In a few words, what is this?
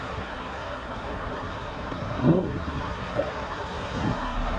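fire truck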